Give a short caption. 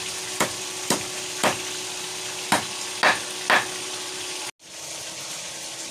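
A large kitchen knife chopping fish on a wooden board.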